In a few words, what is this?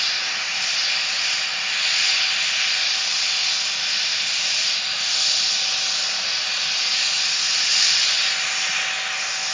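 helicopter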